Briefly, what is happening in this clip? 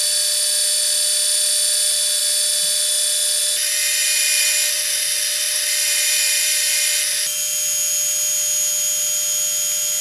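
Metal lathe running: a steady, high machine whine made of several fixed tones, whose mix changes abruptly a few times.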